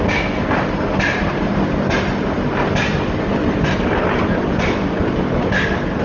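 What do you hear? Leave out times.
1906 Frick steam traction engine running.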